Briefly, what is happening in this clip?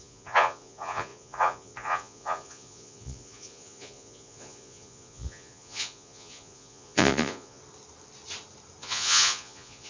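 A ladle knocking and scraping in a nonstick wok of vegetables and meat in broth.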